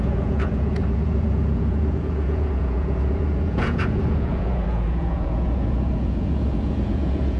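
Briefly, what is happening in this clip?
Pickup truck driving slowly on beach sand, its engine giving a steady low rumble, with a few short clicks along the way.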